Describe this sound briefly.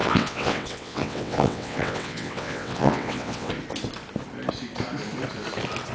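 Two dogs play-fighting, with dog noises and frequent quick scuffling bumps throughout.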